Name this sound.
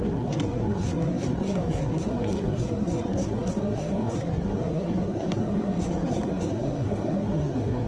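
ratchet wrench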